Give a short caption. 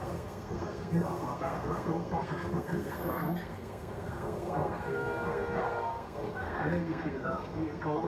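Train travelling, heard from inside a carriage: a steady rolling rumble.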